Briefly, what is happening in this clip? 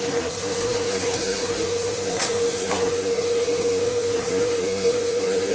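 CNC router running steadily: a constant whine over a rushing machine noise.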